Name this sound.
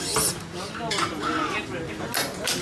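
stringing machine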